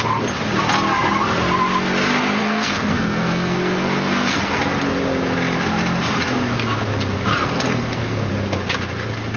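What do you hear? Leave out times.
Subaru Impreza WRX STI's turbocharged flat-four engine heard from inside the cabin.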